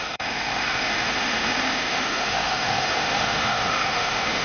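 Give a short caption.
Radio-controlled 600/700-size scale Bell 222 helicopter flying: steady rotor noise with a constant whine from the drive. It dips briefly at several edits.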